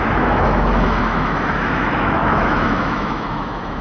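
A vehicle passing unseen, its rushing noise swelling to its loudest about a second in and fading away toward the end.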